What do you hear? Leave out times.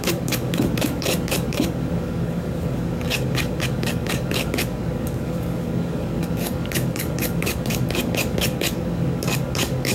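Worn sandpaper rasping in quick back-and-forth strokes along the edges of a paper-covered wooden cutout, taking off the excess paper.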